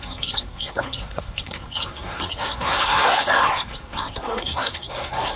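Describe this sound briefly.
A broody hen and her three-day-old chicks at a feeder. The chicks peep with short high chirps throughout.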